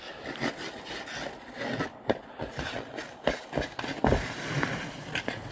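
Ice skate blades scraping and carving on rink ice in uneven strokes, with a few short knocks and a louder, hissing scrape near the end.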